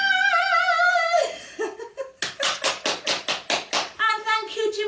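A woman's voice holds a high, wavering note for about a second and a half. Then come about ten quick hand claps, roughly six a second, and her voice starts again near the end.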